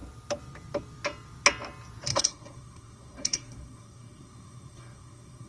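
Steel wrench working a brake caliper bolt: sharp metallic clicks and clinks at uneven intervals, a few with a brief ring. The loudest comes about one and a half seconds in, and they stop after about four seconds.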